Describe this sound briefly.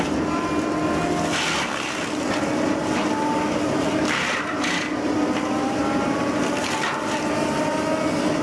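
A machine runs with a steady hum while wood is crushed, with a string of sharp cracks and splintering.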